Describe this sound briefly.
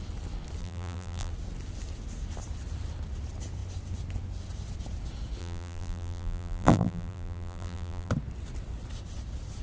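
Bread dough being patted and slapped between the hands and onto a floured wooden board.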